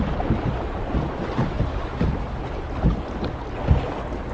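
Fast river rapids rushing and splashing around a moving kayak, with irregular low thumps.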